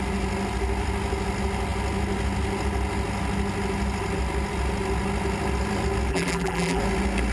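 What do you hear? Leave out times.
Cessna 172's piston engine and propeller running at low power.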